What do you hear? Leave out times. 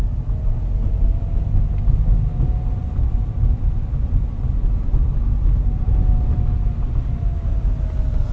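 Car driving on city streets: a steady low rumble of engine and road noise, with a faint whine that rises and falls in pitch as the car speeds up and slows.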